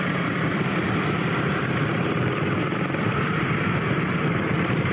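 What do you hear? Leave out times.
Vintage motorcycle engines running as the bikes ride past one after another.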